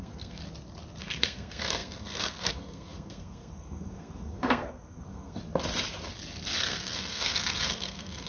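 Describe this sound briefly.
Plastic packaging crinkling and tearing as small accessories are unwrapped by hand, in scattered rustles with sharp clicks of hard plastic parts.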